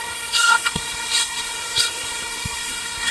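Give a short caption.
Small rotary tool on a flexible shaft running at high speed and grinding a PVC plastic cut-out, a steady high whine with a harsher rasp that comes and goes as the bit bites the plastic.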